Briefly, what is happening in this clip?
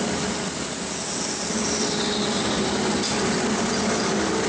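GT6/12 steel wire straightening and cutting machine running steadily: a continuous mechanical hum with a steady high hiss above it.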